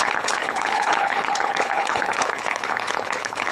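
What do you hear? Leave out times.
Audience applauding: dense, continuous clapping from many hands that keeps on without a break.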